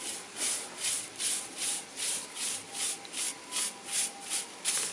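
Broom bristles sweeping loose grit and crumbled concrete across a concrete floor, short quick strokes about two a second.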